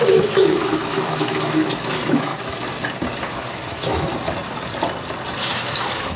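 Water pouring in a steady trickle from a large plastic water jug into an empty plastic bottle.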